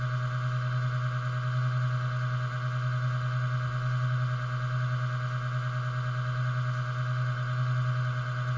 Jonavos g., Kaunas, Lithuania - LED signal board hum
A close proximity recording of LED signal board box near an industrial building courtyard entrance. A rhythmic hum sometimes breaks down into a glitchy weird sound and then comes back into an engine-like groove. Traffic passing by can be heard as well. Recorded with ZOOM H5.